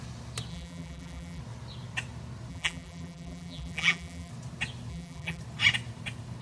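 Grackle chicks calling: about a dozen short, sharp calls, coming closer together in the second half, over a faint low hum.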